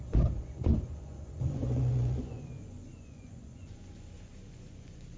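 Two car doors slam shut about half a second apart, then the sedan's engine starts with a brief loud hum and settles into running as the car pulls away, growing fainter.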